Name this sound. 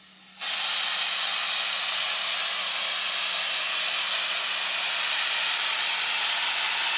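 steam locomotive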